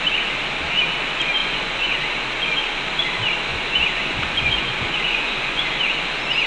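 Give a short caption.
Red-tailed hawk nestlings peeping during a feeding: a rapid, continuous scatter of faint high chips over a steady background hiss.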